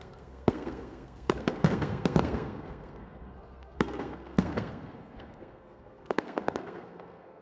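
Aerial firework shells bursting in a large display, each bang echoing. A sharp bang at the start is followed by a run of bangs over the next three seconds, two more around three and a half and four and a half seconds in, and a quick rattle of smaller cracks near seven seconds.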